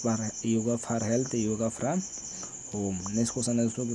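Steady high-pitched insect trill, the chirring of crickets, running behind a man talking.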